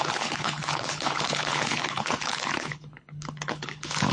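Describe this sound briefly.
A foil-lined plastic snack bag crinkling and crackling as it is squeezed and worked open by hand, in irregular runs with short pauses.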